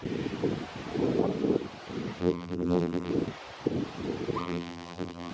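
Wind buffeting the microphone in uneven gusts, with a low rumbling rush that rises and falls.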